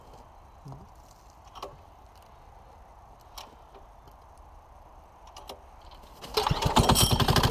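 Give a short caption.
168F 196cc single-cylinder air-cooled diesel engine cold-started at about 20°F, its air intake pre-heated by a small flame.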